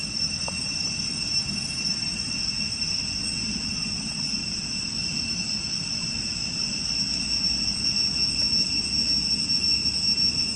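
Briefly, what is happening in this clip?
Insects buzzing steadily in high, unbroken tones at several pitches at once, over a low steady rumble.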